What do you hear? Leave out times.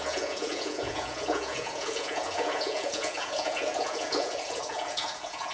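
Steady rushing hiss of running water.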